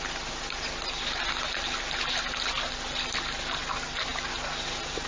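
Outdoor ambience from a wildlife camera's microphone: a steady hiss with scattered small clicks and ticks, and a faint high-pitched hum from about half a second in until about halfway.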